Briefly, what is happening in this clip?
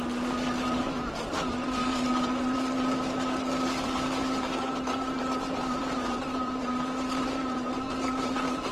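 Rear hub motor of an Aventon Aventure fat-tire e-bike whining at a steady pitch under power, over the rushing noise of fat tires rolling through snow.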